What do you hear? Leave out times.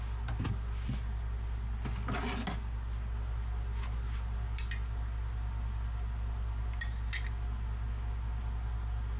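A metal spoon clinking and scraping against glass jars as minced garlic is spooned into a mason jar. The clicks are scattered.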